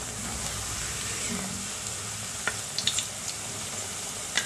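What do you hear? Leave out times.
Onion pakoras (pyaji) frying in hot oil in a metal wok.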